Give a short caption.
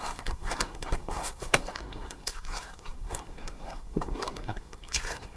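Close-miked chewing of braised chicken feet: a steady run of small irregular crunches and mouth clicks.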